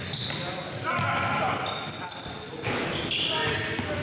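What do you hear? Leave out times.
Pickup-style basketball game in a gym: a ball being dribbled on a hardwood floor, with players shouting and calling to one another in the echoing hall.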